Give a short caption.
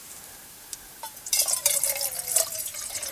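Water pouring from a bottle.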